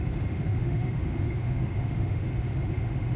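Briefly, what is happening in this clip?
Steady low rumble inside a Boeing 777-300ER cabin on the ground.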